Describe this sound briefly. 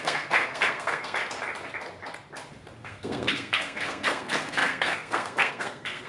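Audience clapping.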